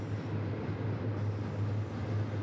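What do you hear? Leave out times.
Double-stack intermodal freight train's container well cars rolling past: a steady rumble of steel wheels on the rails with a constant low hum underneath.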